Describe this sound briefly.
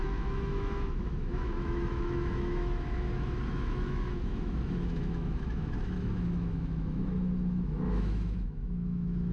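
Race car engine heard from inside the cockpit, running hard on track. Its pitch climbs and falls through the corners.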